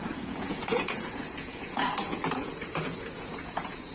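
Irregular clatter of mountain bikes: a run of sharp knocks and clicks from wheels, frames and drivetrains, loudest about a second in and again about two seconds in.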